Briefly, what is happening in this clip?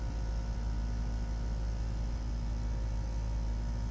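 Air-Flo central air conditioner's outdoor condensing unit running with a steady hum from its compressor and condenser fan.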